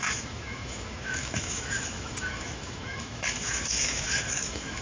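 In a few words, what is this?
rustling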